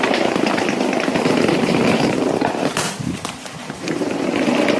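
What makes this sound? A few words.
suitcase wheels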